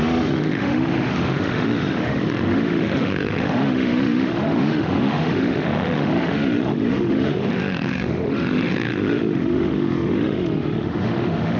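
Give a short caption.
Honda TRX450R sport quad's single-cylinder four-stroke engine run hard under throttle, its pitch climbing and dropping over and over, with other racing quads' engines alongside.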